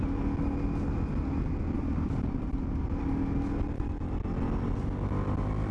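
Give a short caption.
Ducati Multistrada V4 Pikes Peak's V4 engine under way, with wind noise on the microphone.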